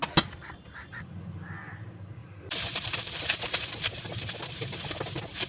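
A few knocks, then about three seconds in a loud sizzling and crackling starts suddenly: food frying in a kadai on a gas stove as it is stirred.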